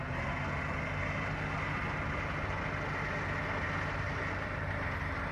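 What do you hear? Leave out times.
Kubota tractor driving by with its front-mounted Kuhn disc mower running as it cuts Italian ryegrass: a steady engine drone with a high steady whine over it.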